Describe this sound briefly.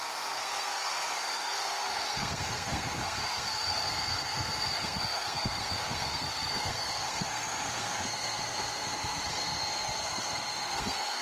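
Vertical metal-cutting band saw running steadily with a high whine while a bent metal tube is fed into the blade.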